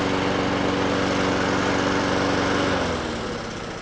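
Honda walk-behind lawn mower's single-cylinder four-stroke engine running at a steady speed to warm up the old oil so it drains more freely. About three seconds in it slows and dies away, its pitch and level falling.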